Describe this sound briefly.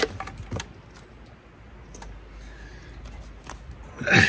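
Gear being handled in a truck bed: scattered clunks, knocks and rattles.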